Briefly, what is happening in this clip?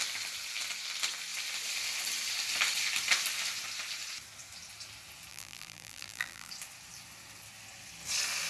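Spices and dried red chillies frying in hot mustard oil in a kadai, with a spatula clicking and scraping against the pan.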